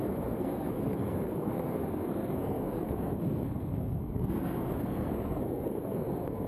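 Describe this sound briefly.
Wind buffeting a camera microphone held out in the airflow of a tandem paraglider in flight.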